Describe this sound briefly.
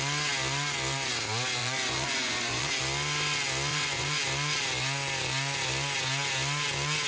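Petrol one-man earth auger with a small two-stroke engine.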